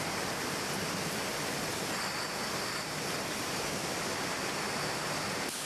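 Steady, even machinery noise of a bottle depalletizer and conveyors running in a bottling hall, with no separate clinks of glass standing out.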